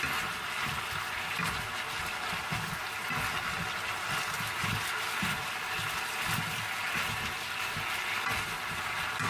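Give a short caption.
Cauliflower florets sizzling in a frying pan as a wooden spatula stirs them, with frequent light scrapes and knocks of the spatula against the pan.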